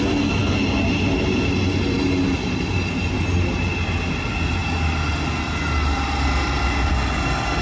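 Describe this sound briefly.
Thameslink Class 700 electric multiple unit running in alongside the platform.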